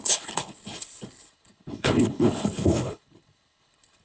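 Cardboard retail box being pried and torn open by hand, with irregular scraping, tearing and rustling of the cardboard. It goes quiet about three seconds in.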